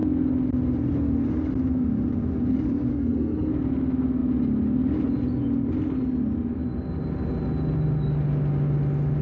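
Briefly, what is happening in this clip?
ADL Enviro 200 Dart single-deck bus's diesel engine running as the bus drives, with a low rumble.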